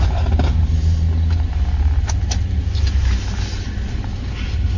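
Low, steady hum of a car's idling engine heard from inside the cabin, with a few faint clicks and rustles scattered through it.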